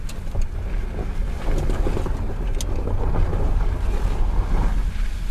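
A car driving slowly over a dirt road with patches of snow: a steady low rumble with wind buffeting the microphone. Tyre noise on the snow and gravel swells for a few seconds in the middle, with a few small clicks.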